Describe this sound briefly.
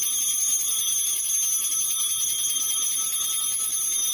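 Altar bell ringing at the consecration.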